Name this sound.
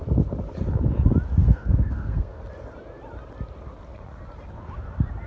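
wind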